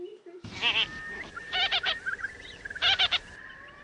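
Wading birds calling at a shallow pond: three short bursts of a wavering, bleating-like call about a second apart, over a steady high whistling note.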